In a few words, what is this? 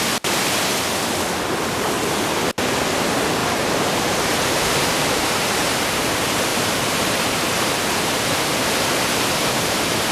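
creek rapids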